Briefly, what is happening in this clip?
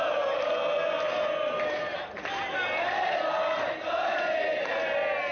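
Baseball crowd's cheering section chanting and shouting in unison, many voices carrying on without a break.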